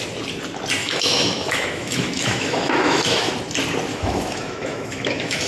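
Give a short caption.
Scattered soft smacks, clicks and taps of people eating rice with their fingers from plates and chewing.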